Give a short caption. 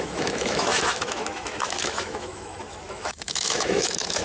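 Scale RC crawler truck driving over loose rocks and gravel: tyres crunching and scraping.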